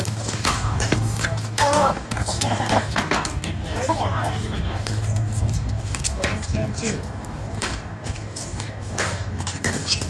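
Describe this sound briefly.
Pickleball paddles striking a plastic pickleball in a doubles rally: sharp, irregular pops, with players' voices calling in between.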